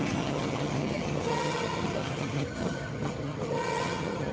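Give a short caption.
Passenger train running along the track: the coach's steady rumble with wheel clatter on the rails.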